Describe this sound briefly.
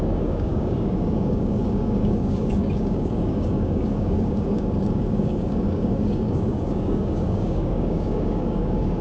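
Steady low rumble of an airliner in flight heard inside its lavatory: engine and airflow noise through the cabin walls.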